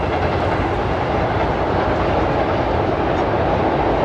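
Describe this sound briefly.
Amtrak passenger train crossing a steel truss railroad bridge.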